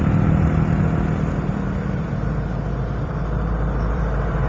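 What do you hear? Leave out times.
Diesel coach bus engine running as the bus passes close by on the bend, its low drone swelling and fading.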